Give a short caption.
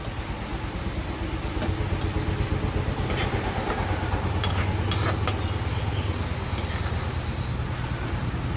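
Onion slices frying in oil in an aluminium wok over a wood fire: a steady low rumbling noise, with the perforated metal spoon clinking and scraping against the wok a few times.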